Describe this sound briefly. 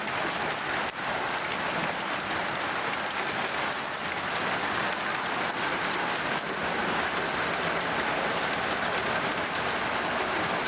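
Heavy hail falling: a dense, steady hiss of hailstones striking hard surfaces.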